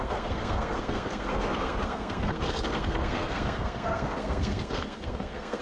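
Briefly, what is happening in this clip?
Wind buffeting the microphone: a heavy, gusting rumble over a steady rushing noise, with a few scattered clicks.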